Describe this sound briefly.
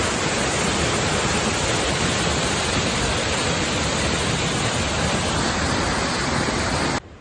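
Waterfall plunging down a rock face into a deep pool, a steady, dense rush of falling water.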